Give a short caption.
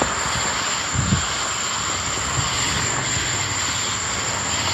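Night insect chorus: a constant high, thin drone from crickets, over a low steady rumble of distant engine noise.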